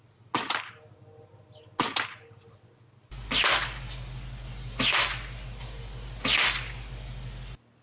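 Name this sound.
airsoft rifle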